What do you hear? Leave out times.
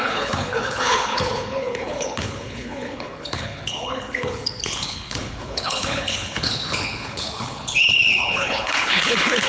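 A basketball being dribbled and bouncing on a hardwood gym floor during a game, a scatter of short thuds throughout. Indistinct voices of players and onlookers run alongside.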